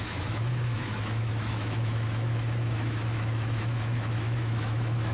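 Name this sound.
car engine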